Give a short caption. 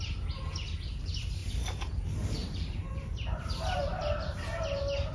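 Birds chirping in short, quickly repeated peeps, with a steady low rumble underneath.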